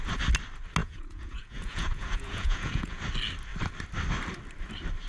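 Knocks and scuffs on a GoPro worn by a Siberian Husky puppy playing in snow, as its fur and the snow rub and bump against the camera housing. There are two sharp knocks about half a second in, then an uneven rustling.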